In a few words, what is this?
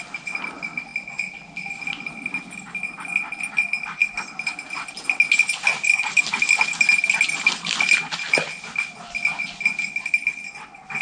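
dog bell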